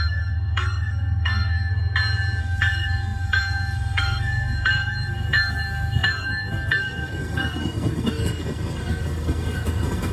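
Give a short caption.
MBTA push-pull commuter train arriving, cab car first.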